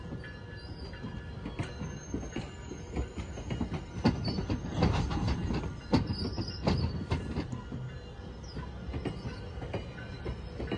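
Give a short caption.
GO Transit bilevel passenger coaches rolling slowly past on yard track, their wheels clicking and knocking irregularly over rail joints over a low rumble.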